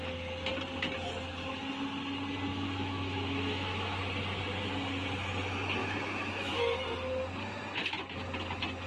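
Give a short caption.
L&T-Komatsu PC200 hydraulic excavator's diesel engine running under working load, with a steady hydraulic whine that dips a few times as the boom and swing are worked. Scattered clunks and knocks come through it.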